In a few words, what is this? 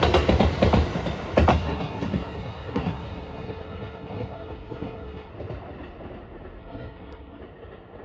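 train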